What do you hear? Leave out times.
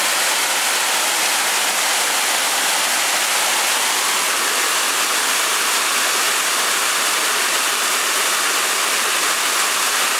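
Small waterfall splashing over a layered rock ledge into a shallow pool, an even, steady rush of falling water.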